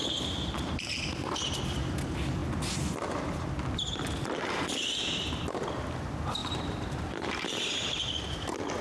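Tennis rally on a hard court: a tennis ball struck back and forth by rackets, sharp hits a second or more apart, with sneakers squeaking on the court between shots.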